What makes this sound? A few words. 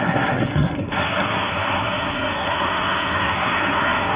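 jet airliner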